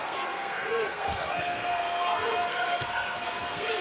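Live game sound of men's college basketball in a large arena: a steady crowd hum with sneakers squeaking on the hardwood and the ball bouncing, and a long steady tone through the middle.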